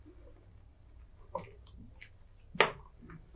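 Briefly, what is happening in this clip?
A hand mixing rice flour into a thick batter of ground urad dal in a glass bowl: faint, with about six short clicks spread out.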